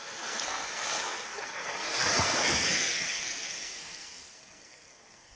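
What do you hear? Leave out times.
A small wave washing up the beach at the water's edge.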